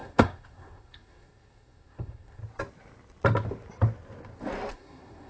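Knocks and clunks of a sheet-metal benchtop reflow oven being handled and tipped onto its side on a wooden turntable: several separate sharp knocks, with a brief scraping rustle near the end.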